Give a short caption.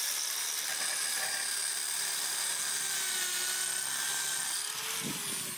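Electric drill boring into concrete with a masonry bit.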